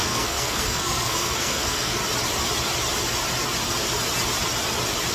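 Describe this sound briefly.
Steady hiss of heavy rain together with the rush of a swollen, flooding stream.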